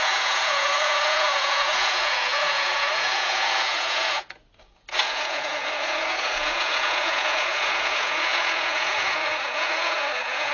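Small battery-powered electric motor and gear train of a 1971 Nintendo Ultra Scope periscope toy whirring steadily as it drives the telescoping mast. It cuts out for about half a second around four and a half seconds in, then runs again.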